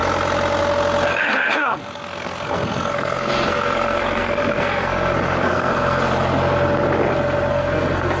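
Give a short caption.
Bobcat mini excavator's diesel engine idling steadily at constant speed.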